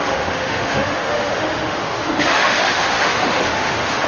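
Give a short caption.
Komatsu 360 tracked excavator's diesel engine running under load as its arm tears into a wooden house, with continuous crunching and cracking of splintering wood and falling debris.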